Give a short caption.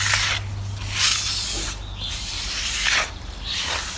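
Large spatula scraping stripper-softened varnish off carved wood in a series of short, irregular scraping strokes. The finish has gone soft under the paint stripper, so it comes away easily.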